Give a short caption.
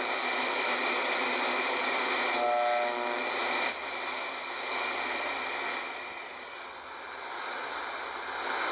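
Shortwave receiver audio in AM while tuning across the 25-metre band.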